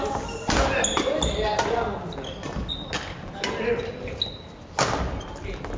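Badminton rally: rackets striking the shuttlecock in sharp hits a second or two apart, with short squeaks of shoes on the wooden floor, echoing in a large gym hall.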